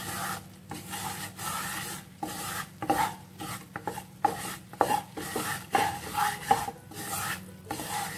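Wooden spatula scraping a flour-and-butter roux around a nonstick pan in repeated stirring strokes, about one a second, as the roux cooks for a béchamel sauce.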